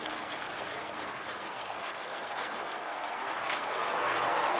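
A headlight-restoration cleaning wipe rubbed back and forth over an oxidized turn-signal lens, scrubbing the oxidation off: a steady scrubbing that grows louder in the second half.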